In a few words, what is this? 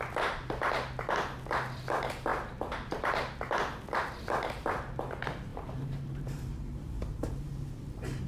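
slaps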